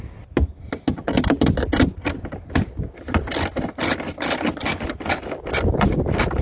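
Small ratchet driver clicking in quick, irregular runs as it loosens the bolts holding a MaxxAir vent cover to its mounting bracket.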